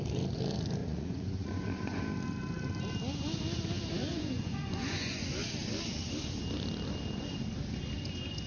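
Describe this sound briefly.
A column of motorcycles riding slowly past one after another, their engines running in a steady rumble.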